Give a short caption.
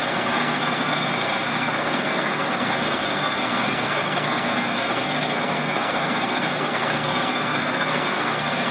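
Shopsmith running as a lathe, its motor and drive turning steadily at speed with a steady high whine, while a rag loaded with metal polish is held against the spinning stainless steel tube.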